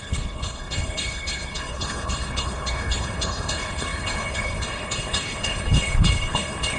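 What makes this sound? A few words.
crossing bell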